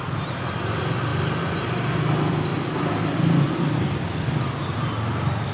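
Low rumble of a passing vehicle in city traffic. It swells to its loudest a little past the middle and fades near the end, with a few faint bird calls above it.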